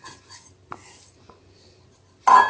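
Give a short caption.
Stainless steel bowl being tipped and tapped to empty rice flour into a steel mixing plate: soft scrapes and taps.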